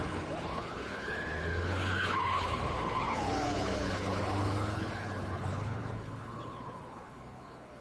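Police car siren wailing in two slow rise-and-fall cycles over the low running of a car driving off; the sound grows fainter toward the end.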